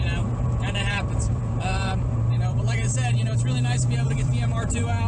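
Toyota MR2's engine droning steadily, heard from inside the cabin while driving. Its pitch climbs slightly, then steps down about four and a half seconds in.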